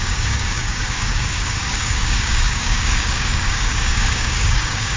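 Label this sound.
frying food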